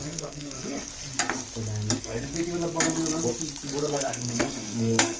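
Pork and potatoes sizzling in a frying pan as a metal spatula stirs and turns them, with several sharp scrapes of the spatula against the pan. A low voice-like sound runs underneath.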